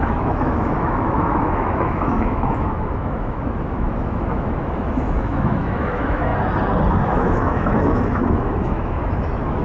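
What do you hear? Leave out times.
City street traffic: cars passing on the road alongside, the noise swelling and fading a couple of times over a steady background hum.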